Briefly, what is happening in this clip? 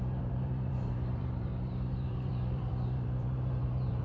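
Electric stand fan running with a steady low hum.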